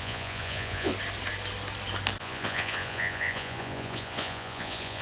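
Steady high-pitched insect hum of a rainforest. There are a few scattered small clicks, and a brief dropout about halfway through, after which the low background rumble is gone.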